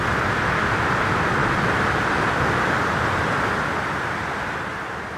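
Steady roar of surf breaking on a reef, fading out over the last couple of seconds.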